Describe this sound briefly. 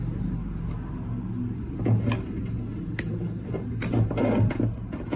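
Piston rings clicking and scraping against a Detroit Diesel piston as they are worked into the ring grooves by hand, with scattered sharp metallic clicks over a low steady hum.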